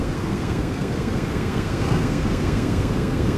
Novigrad, Croatia - roaring sea
blue, dark night, white seahorses riding ...
8 July 2014, 22:28